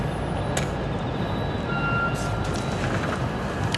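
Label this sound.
wind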